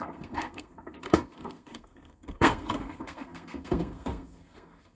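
Stainless steel outer door panel of a Bosch dishwasher being pulled off by hand: a series of sharp metal clunks and clicks, the loudest about two and a half seconds in.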